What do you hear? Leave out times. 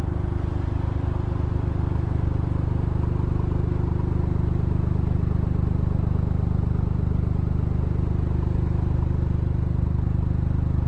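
Toyota GR Yaris's 1.6-litre turbocharged three-cylinder engine idling steadily, an even low hum.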